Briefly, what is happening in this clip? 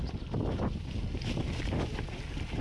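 Wind rushing over the camera microphone while a mountain bike rolls fast downhill over loose rock and dry grass, with steady rumbling and rattling from the tyres and bike.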